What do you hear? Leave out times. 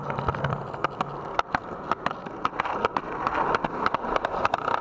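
Skateboard wheels rolling on concrete: a steady rumble run through with frequent sharp clicks.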